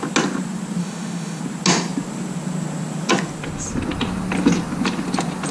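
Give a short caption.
Scattered clicks, taps and light knocks of a part being handled and fitted into place under a watercraft hull, over a steady low hum.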